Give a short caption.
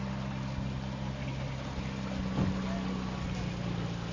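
Off-road 4x4's engine running under load as it drives through deep mud and water, with mud sloshing around the wheels.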